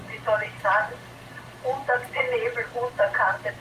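A voice talking over an amateur FM radio's loudspeaker, thin and narrow like a telephone line, with a steady low hum underneath.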